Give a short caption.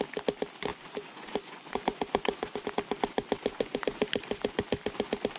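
Ground coffee being tipped and shaken from a bag into a glass French press.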